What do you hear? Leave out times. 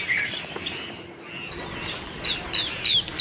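Green bee-eaters calling.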